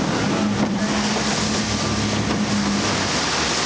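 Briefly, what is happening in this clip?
Motorboat engine running steadily under way, heard from inside the boat's cabin, with the rush of water and wind against the hull.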